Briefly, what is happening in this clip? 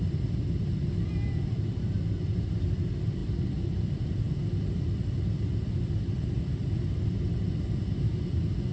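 Steady low rumble of a Boeing 777-200ER's engines and rushing airflow, heard from inside the economy cabin.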